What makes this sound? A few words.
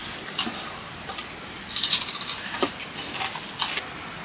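handling noise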